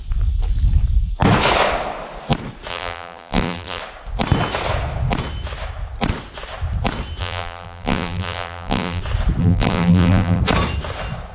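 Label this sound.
pistol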